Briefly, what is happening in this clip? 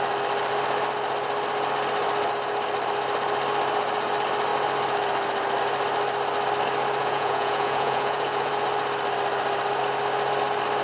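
Steady mechanical whirring with a constant humming tone.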